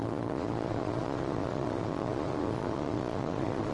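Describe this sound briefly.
Steady mechanical hum with a hiss over it.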